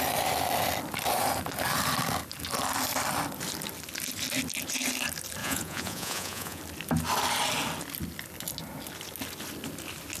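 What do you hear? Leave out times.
Chef's knife slicing through a whole raw salmon fillet.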